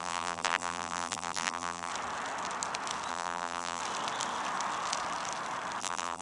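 Newly caught tinder fire of feather sticks and wood shavings crackling, with scattered sharp pops over a steady hiss.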